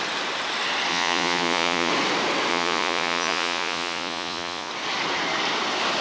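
Small surf breaking and washing up a sandy beach, a steady rush of water that swells and eases as the waves come in.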